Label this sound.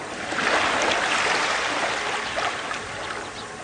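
ocean waves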